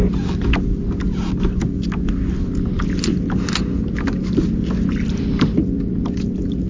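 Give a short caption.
A steady low rumble and hum on a small kayak on choppy water, with many small clicks and taps as the spinning rod and reel are handled.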